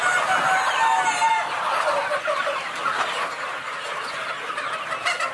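A large flock of Sonali chickens clucking and calling over one another in a dense, constant chorus.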